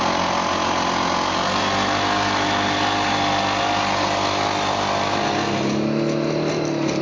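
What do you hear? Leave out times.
Boston Dynamics LS3 four-legged robot's petrol engine and hydraulic power unit running with a continuous chainsaw-like drone.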